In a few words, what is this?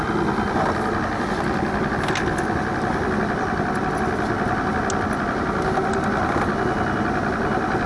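outboard motor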